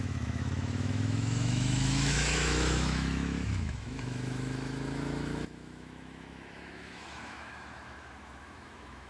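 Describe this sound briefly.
Motorcycle engines on a mountain road.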